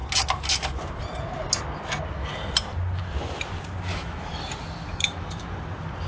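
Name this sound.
ratchet wrench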